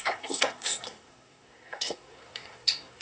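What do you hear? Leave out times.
Socket ratchet clicking as its handle is swung back and forth, tightening the bottom clamp bolt of a Harley-Davidson Shovelhead front fork leg. The clicks come in two runs.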